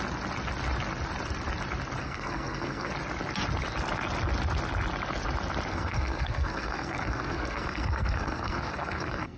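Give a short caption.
Chicken, bamboo shoot and saluyot broth bubbling in a wok, a steady hiss, with a few sharp taps of a utensil against the pan.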